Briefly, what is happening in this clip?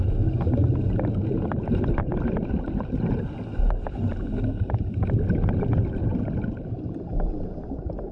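Scuba regulator breathing heard underwater through a camera housing.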